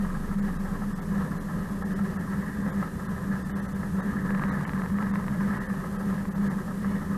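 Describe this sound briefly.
Class 742 diesel-electric locomotive's six-cylinder diesel engine running steadily as the locomotive rolls along the track: an even, unbroken drone.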